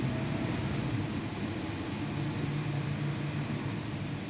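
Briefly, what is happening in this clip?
Cabin sound of a Mercedes-Benz OC500LE bus under way: its diesel engine and drivetrain running steadily with road and tyre noise.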